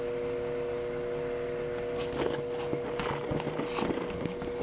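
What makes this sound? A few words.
incubator fan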